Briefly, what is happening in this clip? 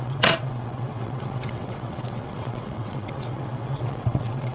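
A few sharp clicks and taps of metal tweezers and a soldering iron on the LED grow light's metal board while an LED is soldered in place.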